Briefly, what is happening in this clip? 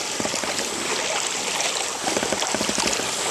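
Double-bladed kayak paddle dipping and pulling through river water stroke after stroke, with water splashing and trickling off the blades.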